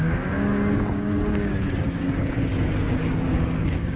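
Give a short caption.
Snowmobile engine running at speed, its pitch rising and falling several times with the throttle, under a steady, heavy rush of noise.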